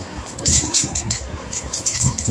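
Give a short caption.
Two puzzle cubes being turned fast by hand: quick, irregular clicking and clacking of the plastic layers, with soft knocks from handling.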